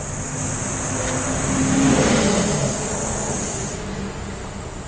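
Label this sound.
car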